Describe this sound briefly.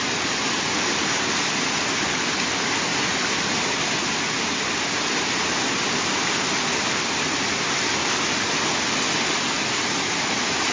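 Rappahannock River in flood, brown whitewater rushing steadily through rapids over boulders.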